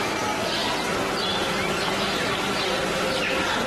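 Small birds chirping faintly: a string of short, falling chirps every second or so over a quiet background hum.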